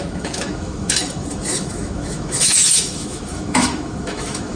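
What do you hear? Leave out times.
Metal engine parts being handled: a few light clinks and knocks.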